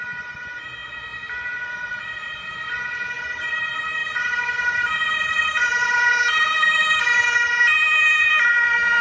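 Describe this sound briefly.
Two-tone sirens of several fire engines and an ambulance on an emergency run, their alternating high and low notes overlapping out of step.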